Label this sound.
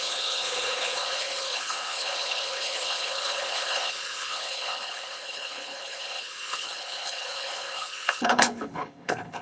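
drill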